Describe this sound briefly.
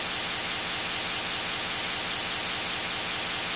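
Loud, steady white-noise static hiss, even across all pitches and unchanging throughout.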